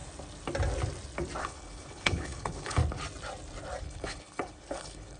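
Wooden spoon stirring a thick tomato sauce in a nonstick pot, with irregular scrapes and taps of the spoon against the pan. Under them is a soft steady sizzle of the sauce simmering on the heat.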